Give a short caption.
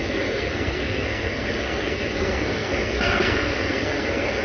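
Sulzer 12LDA28 diesel engine of a CFR Class 60 (060-DA) freight locomotive, a steady low rumble as the train approaches slowly.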